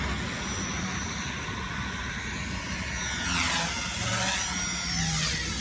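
WLToys V977 RC helicopter flying: the high whine of its electric motor and rotors, the pitch sweeping down and back up several times in the second half as it manoeuvres and passes. Wind rumbles on the microphone underneath.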